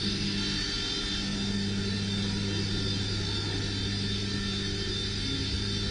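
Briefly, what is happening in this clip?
Formula 1 experience car's engine running at a steady speed, a constant drone with a high whine that neither rises nor falls.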